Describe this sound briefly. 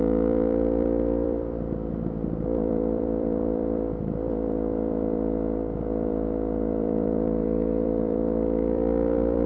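Kawasaki Ninja 400's parallel-twin engine through an Akrapovic full exhaust system, ridden on the road. The engine note climbs and holds.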